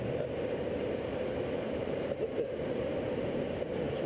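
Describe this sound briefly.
Steady rush of air streaming over a glider's canopy in flight, heard inside the cockpit as a loud, even noise.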